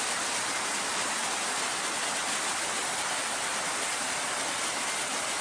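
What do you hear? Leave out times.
Waterfall: a steady rush of falling water.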